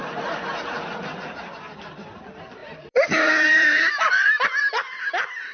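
A hissing noise fading over about three seconds, then a sudden loud burst of laughter that breaks into a quick run of short, falling 'ha' sounds.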